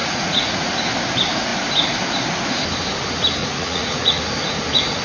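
Outdoor jungle ambience: a steady hiss of background noise with a short high chirp from a calling animal, repeating roughly once a second.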